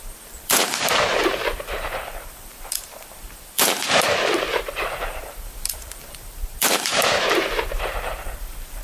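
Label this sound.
rifle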